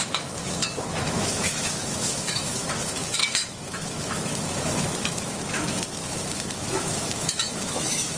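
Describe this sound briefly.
Food frying in a hot pan, a steady dense sizzle and crackle, with scattered sharp clicks and clinks of utensils.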